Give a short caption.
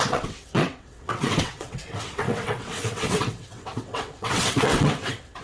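A dog panting and whimpering close by in irregular bursts, with two sharp knocks.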